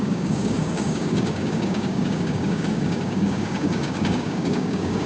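Freight cars rolling across a railroad bridge overhead: a steady low rumble of steel wheels on the rails and bridge, with bursts of clicking from the wheels about half a second in and again around three and a half to four and a half seconds in.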